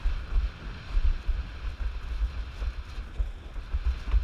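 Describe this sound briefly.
Wind buffeting the microphone in irregular gusts over a steady hiss of water and spray as a Starboard 94 windsurf board planes fast across choppy water.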